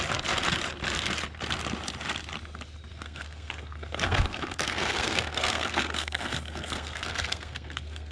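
Plastic weigh-in bag crinkling as a bag of bass and water is handled and set into a plastic weigh basket, with a soft thud about halfway through as it comes to rest.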